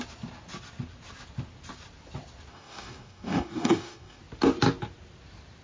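Lid of a plastic five-gallon bucket being worked loose and pulled off: light scraping and small clicks of hands around the rim, then two louder clacks of the plastic lid, about three and four and a half seconds in.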